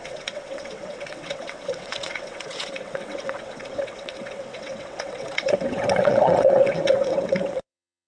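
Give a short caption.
Scuba diver's exhaled bubbles heard through an underwater camera housing.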